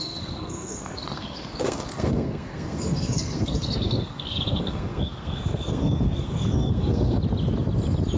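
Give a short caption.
Birds singing, with many short high chirps and repeated trills throughout.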